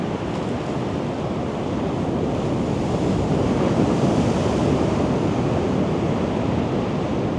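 Ocean surf breaking and washing up a sandy beach: a steady rushing wash that swells louder about halfway through as a wave breaks, then eases.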